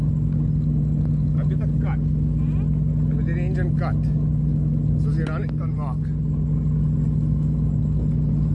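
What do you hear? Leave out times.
Steady drone of an aircraft's engines heard from inside the passenger cabin.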